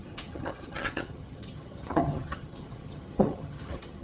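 A plastic electric hand mixer and its cord being handled, not switched on: a few light clicks and rattles, then two sharper clicks about a second apart.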